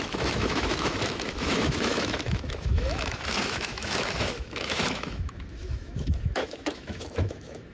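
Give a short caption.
Lumps of wood charcoal poured from a paper bag into a small folding steel grill, clattering against each other and the metal box in a dense run of clicks and knocks.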